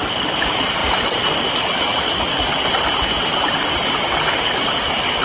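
Shallow mountain stream running over rocks, a steady rushing of water, with a constant high-pitched tone running through it.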